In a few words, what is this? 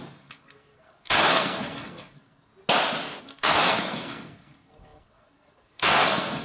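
rifle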